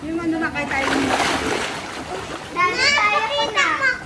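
Splashing of a child swimming and kicking in a pool, followed by a child's high-pitched voice calling out near the end.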